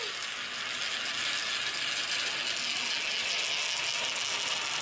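Coins rolling around the curved surface of a spiral coin funnel, making a steady, rapid rattling whirr as they circle toward the hole.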